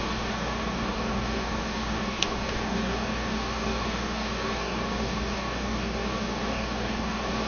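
Steady background hum and hiss of room noise, with a faint steady tone in it and a single faint click a little under two and a half seconds in.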